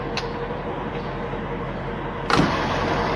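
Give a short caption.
Doors of a 1934 Packard Eight sedan being shut.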